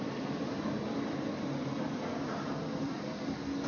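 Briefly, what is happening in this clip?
Munich U-Bahn trains of the older A-series stock running through an underground station.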